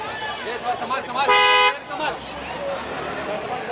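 A car horn gives one short honk, about one and a half seconds in, over a crowd of people talking.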